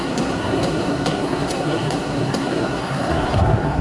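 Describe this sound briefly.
Vertical milling machine running steadily with its spindle motor humming while an end mill cuts an aluminium part.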